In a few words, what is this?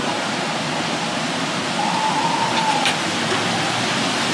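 ambient noise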